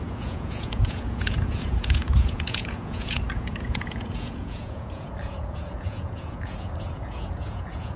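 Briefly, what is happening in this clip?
Aerosol spray-paint can hissing in short bursts as paint and clear gloss go onto plastic ATV body panels.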